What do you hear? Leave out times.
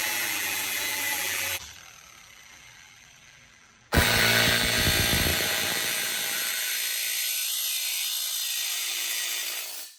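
Pneumatic air chisel hammering against steel, peeling a plate off a chopper frame whose welds have been cut through with a cutting disc.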